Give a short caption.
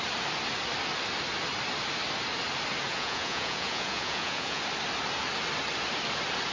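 Steady, even hiss of noise that does not change.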